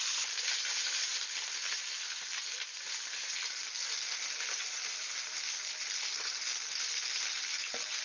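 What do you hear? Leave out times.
Bhetki fish pieces sizzling as they shallow-fry in hot oil in a metal wok, stirred and turned with a steel spatula.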